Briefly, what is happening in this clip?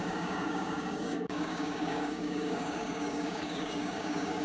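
Bandsaw running steadily, its narrow blade cutting through a hardwood block along a marked handle outline.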